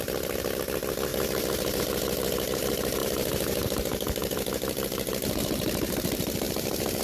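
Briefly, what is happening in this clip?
Megola motorcycle's five-cylinder rotary engine, built into the front wheel, running and revving, its pitch rising and falling.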